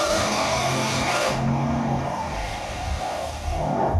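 iRobot Braava Jet 240 mopping robot running in wet mopping mode: a faint, steady mechanical hum from its drive and vibrating mopping pad, a little louder for the first second and a half.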